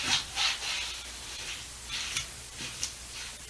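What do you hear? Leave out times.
Paintbrush scrubbing paint onto a stretched canvas.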